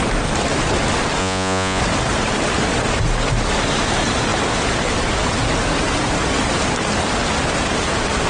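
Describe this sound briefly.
Steady rain falling, a faint even hiss, with a few brief soft low rumbles scattered through.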